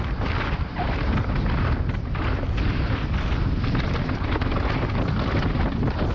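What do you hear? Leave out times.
Wind buffeting the microphone over a downhill mountain bike descending a rocky gravel track at speed: tyres rumbling on loose stones and the bike clattering over rocks and drops.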